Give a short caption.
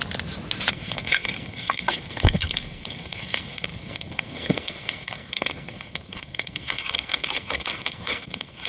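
Scattered small clicks, rustles and crinkles of hands handling a wooden bushcraft fishing rod, its cord lashings and a plastic line spool.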